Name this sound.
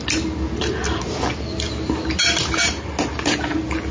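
cutlery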